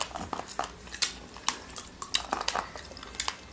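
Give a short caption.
Close-up eating sounds: irregular chewing, lip smacks and small clicks as two people eat rice and curry by hand from metal plates.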